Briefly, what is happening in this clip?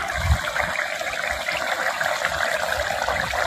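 Thick fish curry with wood apple and mustard paste boiling hard in a metal wok, a steady bubbling and popping.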